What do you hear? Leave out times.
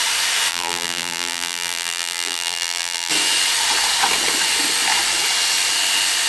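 Electric drill running steadily with a paint-mixing paddle, stirring settled pottery glaze in a bucket. It makes a constant high motor whine over a hiss.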